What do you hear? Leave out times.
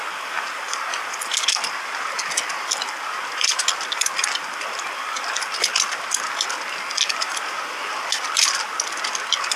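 A bicycle in motion rattling and clicking irregularly over a faint steady hiss of riding noise.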